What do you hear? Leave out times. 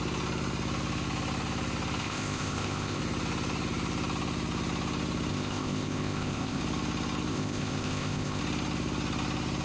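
6N70 combined rice mill running steadily under load, husking and polishing paddy, with a continuous mechanical hum and a fast, even pulse.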